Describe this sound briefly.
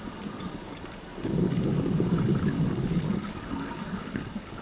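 A scuba diver's breathing through a vintage double-hose regulator underwater.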